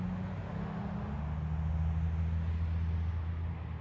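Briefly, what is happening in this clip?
Jet on approach to land passing overhead.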